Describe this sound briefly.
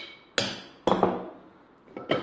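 Metal parts of an Afghan kazan's lid clamp being undone: light clicks as the clamp screw is turned.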